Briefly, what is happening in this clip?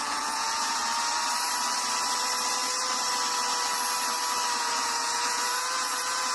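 Homelite 12-amp corded electric chainsaw with a 16-inch bar, running steadily as it cuts through a log of about 12 inches.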